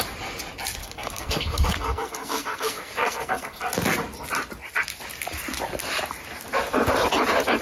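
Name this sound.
dog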